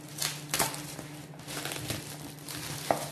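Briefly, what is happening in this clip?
Scissors cutting through bubble wrap around a cardboard box, the plastic crinkling as it is handled, with a few separate sharp snips.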